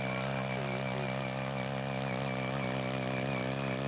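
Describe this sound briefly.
Small petrol engine of a CY80 mini garden tiller running steadily under load while its rotary tines dig through untilled soil, its pitch wavering slightly.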